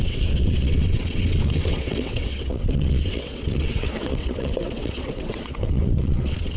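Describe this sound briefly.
Mountain bike riding fast down a dirt singletrack: a loud, continuous rumble of wind buffeting the microphone and the bike rattling over the ground, with occasional sharp knocks.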